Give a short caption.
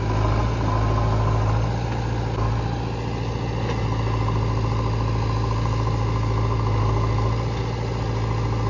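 Diesel engines of a JCB 3DX backhoe loader and a tractor running: a steady low hum.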